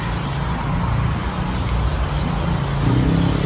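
Street traffic on a wet road: a steady low engine hum from passing and idling vehicles under a hiss of tyre and road noise.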